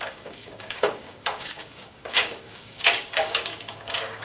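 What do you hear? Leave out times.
Metal clattering and knocking: an aluminium LED heat sink bar being handled against a TV's metal back chassis, about eight separate knocks and scrapes.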